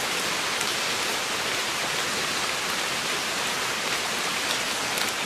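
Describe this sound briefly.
Steady rain falling on wet forest leaves, an even hiss with scattered single drops ticking through it.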